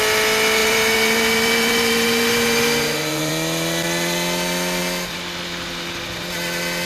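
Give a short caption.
Sport motorcycle engine heard from an onboard camera, pulling steadily along the road with its pitch slowly climbing.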